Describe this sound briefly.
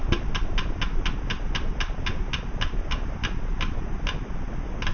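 Rear freehub pawls of a Williams Cycling wheel with a ceramic hub, clicking as the wheel freewheels down to a stop.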